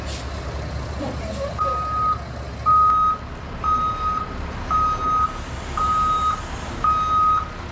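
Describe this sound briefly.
A Cat diesel engine in a 2014 Cat CT660 fuel/lube truck runs with a steady low rumble.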